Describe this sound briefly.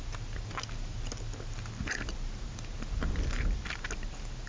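Gum being chewed close to a microphone: a run of irregular small clicks and smacks from the mouth.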